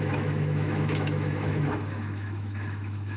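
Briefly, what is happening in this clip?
Front-loading washing machine drum turning a load of backpacks in the main wash: motor hum, water sloshing, and sharp clicks and knocks as the backpacks tumble.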